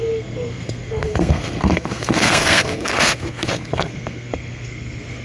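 Handling noise from a phone camera being picked up and turned: a cluster of knocks and clicks with a stretch of rustling in the middle, the sharpest knock about one and a half seconds in.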